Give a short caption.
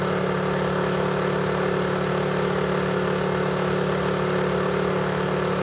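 A steady mechanical hum, unchanging throughout, with a low drone and a higher tone above it.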